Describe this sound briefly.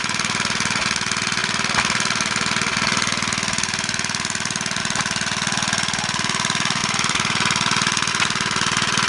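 Small vintage stationary engines running steadily.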